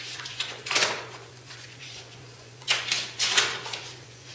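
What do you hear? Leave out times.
Dry-erase marker writing on a whiteboard: about five short hissing strokes, spread out with pauses between them.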